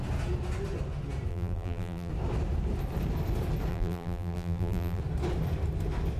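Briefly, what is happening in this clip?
Tram running along rough, worn interurban track.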